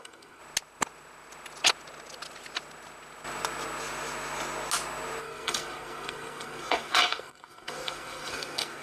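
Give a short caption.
Small clicks and taps as a wooden clothespin and its wire spring are handled and fitted together by hand, with a faint steady hum in the background that stops and starts.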